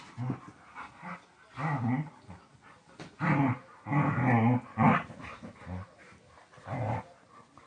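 Two dogs wrestling in a play fight, growling at each other in a string of short, rough bursts.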